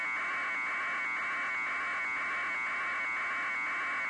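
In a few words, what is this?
buzz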